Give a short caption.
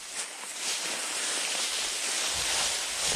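Dry fallen leaves on the forest floor rustling and crunching, mixed with wind noise on the microphone: a steady rush without any clear engine note.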